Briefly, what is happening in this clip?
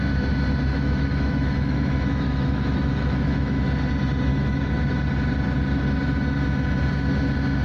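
A survey vessel's engines and machinery running steadily: a constant low drone with a few steady hums higher up.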